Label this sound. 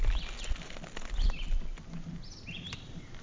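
bird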